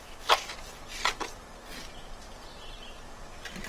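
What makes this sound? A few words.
concrete float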